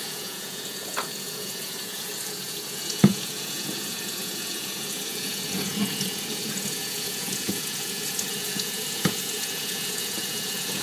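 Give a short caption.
Tap water running steadily into a sink basin.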